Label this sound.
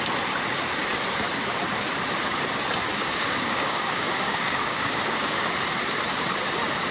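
stream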